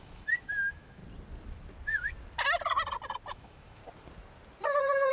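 Turkey tom gobbling twice, a rapid rattling call about two and a half seconds in and again near the end. A couple of short faint high calls come before the first gobble.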